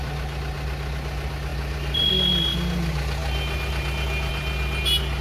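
Vehicle engine idling in a traffic jam: a steady low hum, with a few faint high-pitched tones partway through.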